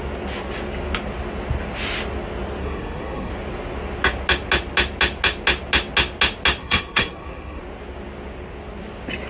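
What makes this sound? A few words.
hammer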